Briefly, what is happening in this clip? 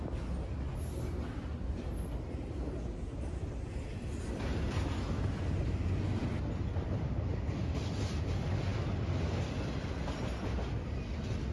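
Canadian Pacific intermodal freight train passing close by: autorack and double-stack container cars rolling past with a steady heavy rumble and rhythmic clacking of wheels over rail joints.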